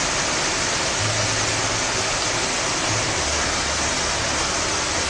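Steady rain falling, a dense even hiss.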